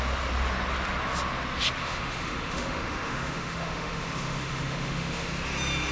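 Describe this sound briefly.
City street traffic.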